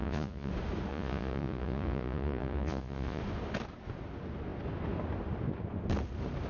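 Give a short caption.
Aerial firework shells bursting.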